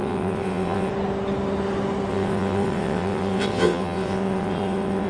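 A steady machine hum holding a low tone and a higher one above it, with two short sharp clicks about three and a half seconds in.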